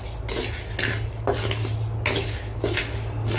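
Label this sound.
spatula stirring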